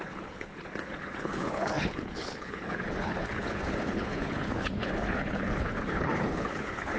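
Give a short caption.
Continuous riding noise of an e-bike on a downhill run: wind buffeting the microphone over a steady rumble.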